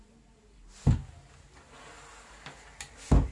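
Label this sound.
steam iron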